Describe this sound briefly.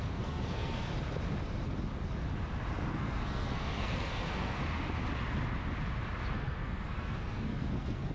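Wind buffeting the microphone over the steady noise of a moving vehicle.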